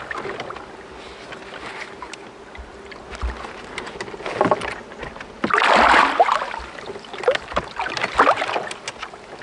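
A large carp thrashing in a landing net alongside a small boat, splashing water in a few irregular bursts, the loudest about six seconds in, with small knocks from the net and boat in between.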